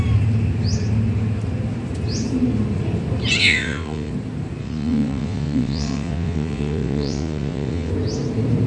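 A cat meows once, a single call falling in pitch, about three and a half seconds in. Faint short high chirps repeat about once a second over a steady low rumble.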